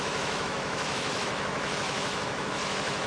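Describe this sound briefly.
Boat engine running steadily, a constant low drone with the hiss of water and wind over it.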